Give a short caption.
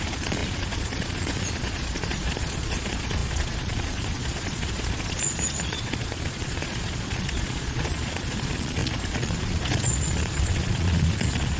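Steady rain falling: an even hiss dotted with many small drop ticks.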